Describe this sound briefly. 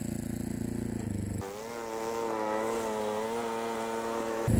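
Troy-Bilt snowblower's gas engine running steadily.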